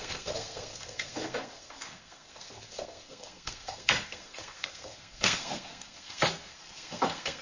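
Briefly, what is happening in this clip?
A litter of Vizsla puppies whining and yelping in short, irregular bursts, with scattered knocks.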